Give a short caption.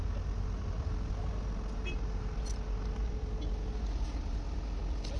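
Steady rumble of road traffic.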